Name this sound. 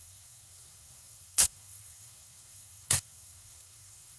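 click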